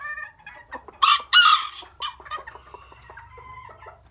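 Old English Game bantam chickens clucking, with a short, loud crow from the rooster about a second in.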